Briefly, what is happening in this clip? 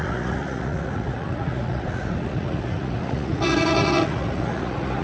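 Busy street traffic: vehicle engines swelling and fading as they pass, with several short horn toots.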